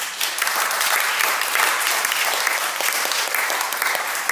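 Small audience applauding, a dense patter of hand claps that starts suddenly just after the beginning and keeps up steadily.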